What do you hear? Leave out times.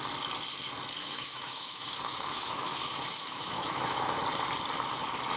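Marinated anchovies sizzling in hot oil as they are lowered one by one into a small saucepan for deep frying.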